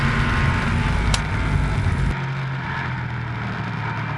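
SK Modified race car's V8 engine heard from the onboard camera, running hard at racing speed, then easing off and dropping in level about halfway through as the car goes into the turn.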